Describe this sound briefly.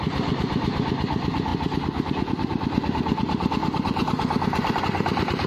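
Single-cylinder diesel engine of a công nông farm tractor running, heard close up, its firing strokes making a rapid, even chugging that holds steady throughout.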